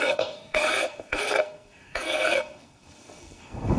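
Kitchen knife blade scraping chopped sprats off a wooden cutting board into a stainless steel bowl: four short scrapes in the first two and a half seconds, each starting with a sharp click.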